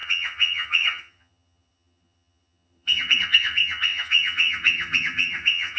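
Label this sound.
cockatiel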